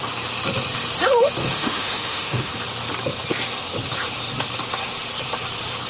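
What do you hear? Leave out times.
Chopped bell peppers and onions sizzling as they drop into hot oil in a steel pot.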